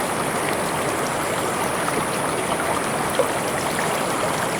白鮑溪, Shoufeng Township - The sound of water streams
The sound of water streams, Very hot weather
Zoom H2n MS+ XY
Shoufeng Township, Hualien County, Taiwan